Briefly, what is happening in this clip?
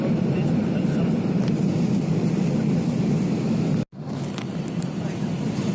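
Steady cabin noise of an airliner in flight: engine and airflow noise inside the cabin, heaviest in the low range.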